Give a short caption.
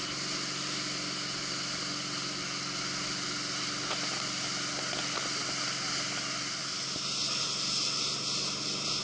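Tow boat's engine running steadily at towing speed, heard from aboard the boat, under a steady rushing hiss.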